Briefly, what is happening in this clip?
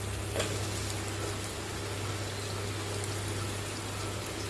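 Chopped drumsticks, onion, tomato and garlic frying in a clay pot, a steady gentle sizzle.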